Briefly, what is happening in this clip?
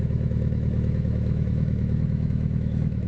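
Suzuki Hayabusa's inline-four engine breathing through an aftermarket SC Project exhaust, idling steadily.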